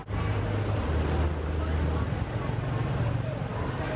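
Busy street traffic with a steady low engine hum and people talking. The sound drops out briefly about a quarter second in.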